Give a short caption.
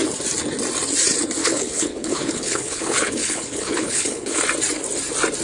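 Hand milking a cow into a metal bucket: alternating squirts of milk hissing into the milk already in the pail in a quick, steady rhythm, with a light clinking of bangles on the milker's wrists.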